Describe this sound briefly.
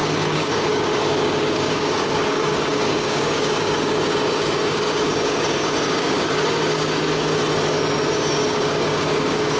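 Tracked excavator's diesel engine running steadily at an even pitch.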